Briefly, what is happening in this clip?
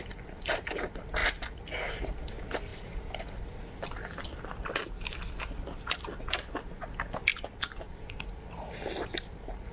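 Close-miked eating of braised spicy beef ribs: biting meat off the rib bone and chewing, a steady run of short clicky, wet mouth sounds.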